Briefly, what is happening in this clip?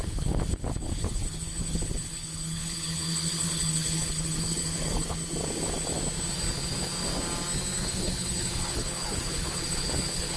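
Electric motors and propellers of a small radio-controlled aircraft in flight: a steady drone-like hum that holds a fairly constant pitch.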